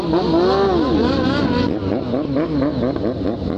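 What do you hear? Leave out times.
A group of motorcycles, among them the camera rider's Yamaha XJ6 inline-four, revving and accelerating away, with many engine notes rising and falling over one another.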